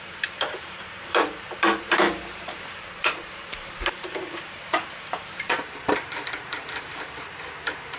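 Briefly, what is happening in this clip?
A wrench is fitted to the steel hex nut that holds a carbide-tipped saw blade on a lathe arbor, and the nut is loosened and taken off, making sharp metal clinks and knocks.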